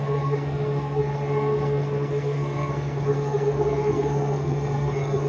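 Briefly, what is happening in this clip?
Overhead rail-mounted compost turner's electric drive motor and gearbox running: a steady low hum with fainter steady whining tones above it.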